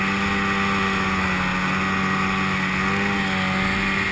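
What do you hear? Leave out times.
800cc two-stroke mountain snowmobile engine under way.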